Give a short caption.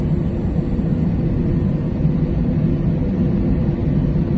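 Airbus A320 cabin noise while taxiing, heard over the wing: a steady rumble and hum from the idling jet engines.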